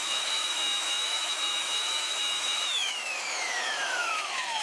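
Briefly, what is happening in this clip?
Electric drill spinning an adjustable two-stone cylinder hone with 80-grit stones in an oiled bore of a Willys F-head engine block, rough-honing to take off most of the material after boring.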